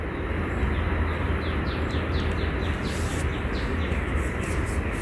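Outdoor background with a steady low hum, and a run of quick falling chirps between about two and four seconds in, with a few faint clicks.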